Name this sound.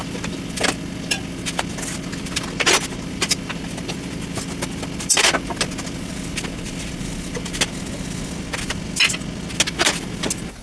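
kitchen utensils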